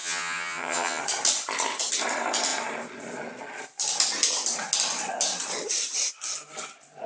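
Greyhound-type dogs growling playfully while tugging at a rope toy. The rough growling runs almost without a break, easing off near the end.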